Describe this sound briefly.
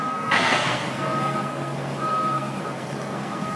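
Forklift reversing alarm beeping at one steady high pitch, over the steady low rumble of a work truck's machinery.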